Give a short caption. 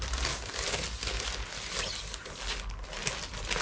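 Packaging bag crinkling and rustling in irregular handfuls as it is handled and opened to get an item out.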